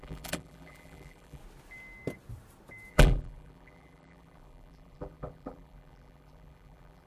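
A car door unlatches, and the door-open warning chime beeps once a second, four times. The car door then slams shut with a heavy thud, the loudest sound. Later, three quick knocks on a wooden door.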